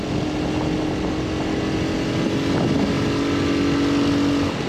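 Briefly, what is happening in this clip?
Royal Enfield Hunter 350's 349 cc single-cylinder engine running under way. Its exhaust note steps up and down in pitch several times as the throttle and gears change.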